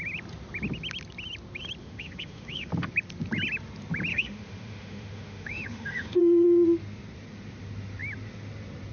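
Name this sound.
duckling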